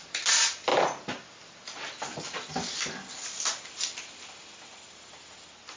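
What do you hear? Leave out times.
Fiberglass-reinforced packing tape being pulled off the roll.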